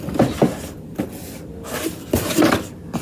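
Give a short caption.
Cardboard packaging of a battery charger being handled: scattered light knocks and rustles as the box is turned over and moved about.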